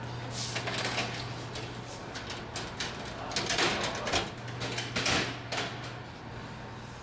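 Metal hallway locker being opened and rummaged through: several clattering, rattling bursts, the loudest about three and a half seconds in, and a few quick clicks near the end, over a steady low hum.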